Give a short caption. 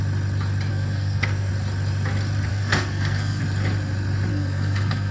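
A diesel engine running steadily at low revs, an even deep hum with no rise or fall in speed.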